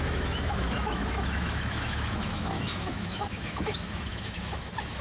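African wild dogs giving short, high-pitched twittering chirps, scattered and overlapping, the excited calling of the pack.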